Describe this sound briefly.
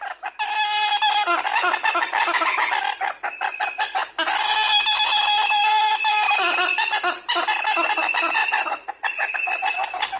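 A baby galah (rose-breasted cockatoo) giving raspy, rapidly pulsing food-begging calls, nearly without pause, while being syringe-fed.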